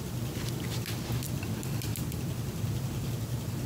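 Marker pen writing on a glass candle jar: a few faint, scattered ticks of the tip on the glass, over a low steady hum.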